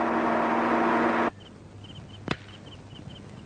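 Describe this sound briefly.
A lorry's engine drone and road noise growing louder as it approaches.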